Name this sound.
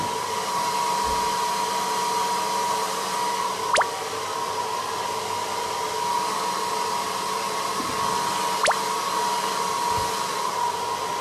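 hair dryer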